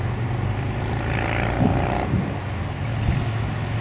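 Twin turbofan engines of an Embraer E-Jet airliner at takeoff power during the takeoff roll, heard from a distance as a steady low rumble, with a higher whine coming up briefly about one and a half seconds in.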